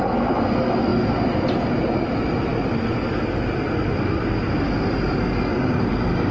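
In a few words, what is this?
train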